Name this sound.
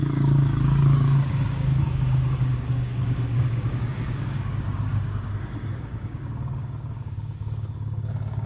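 vehicle engine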